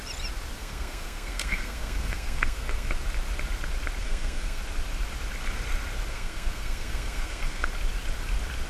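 Wind rumbling on the microphone and water lapping against a plastic kayak hull, with scattered small clicks and ticks.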